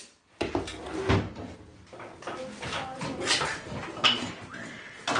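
A sharp click, then scattered knocks and clatters of objects being handled, with faint voices behind them.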